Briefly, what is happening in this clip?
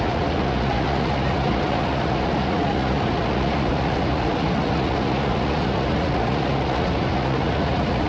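Steady, loud machinery noise of an automatic bag-packing line running, motors and conveyors going without a break, with one steady whine held throughout.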